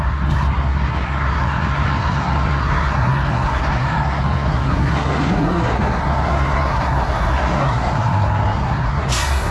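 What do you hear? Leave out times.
Diesel engine of a Volvo VNL semi-truck running low and steady, heard from inside the cab as the truck creeps along the shoulder.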